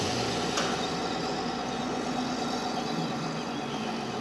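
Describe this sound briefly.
Wheel loader's diesel engine running steadily.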